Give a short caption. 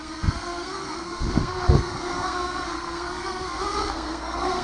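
Small quadcopter drone's propellers whining in a steady hover just after lift-off, the pitch wavering slightly as it flies off.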